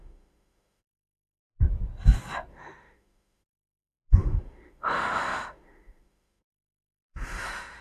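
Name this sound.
breathing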